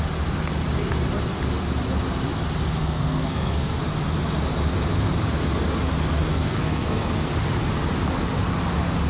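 Steady low outdoor rumble of distant road traffic, with a faint engine hum.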